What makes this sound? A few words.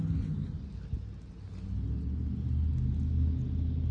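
rumble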